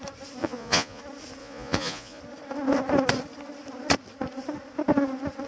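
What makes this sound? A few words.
bee swarm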